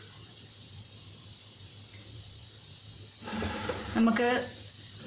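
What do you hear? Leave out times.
Dishes clinking.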